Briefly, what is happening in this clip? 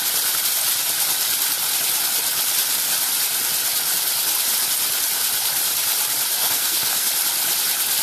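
Steady rushing and splashing of a water jet from a pipe striking the spinning cups of a bicycle-wheel Pelton-style water wheel and pouring onto rocks, with a faint steady hum beneath.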